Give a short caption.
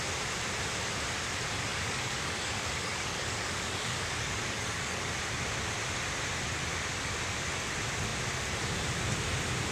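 Heavy downpour, a steady even hiss of rain.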